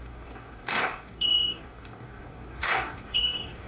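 Canon 6D DSLR shutter firing twice, about two seconds apart. About half a second after each shot comes a short high beep from the Elinchrom BRX 500 studio strobe as it recycles after the flash.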